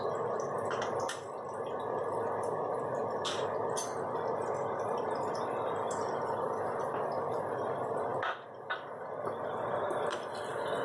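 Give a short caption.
Chicken stew simmering in its thick sauce, bubbling steadily, with occasional clinks of a spoon against the pan.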